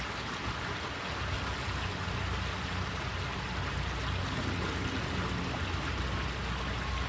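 Steady rushing background noise with a low hum underneath, like flowing water or a running motor, with no distinct events.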